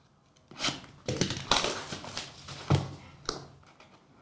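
Cardboard trading-card hobby box being opened by hand: a string of short rustling and scraping sounds that starts about half a second in.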